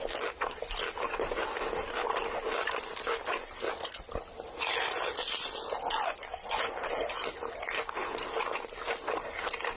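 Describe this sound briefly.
Close-up crunching and chewing of food.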